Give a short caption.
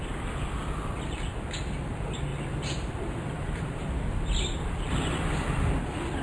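Outdoor background sound: a steady low rumble with a few short bird chirps scattered through it.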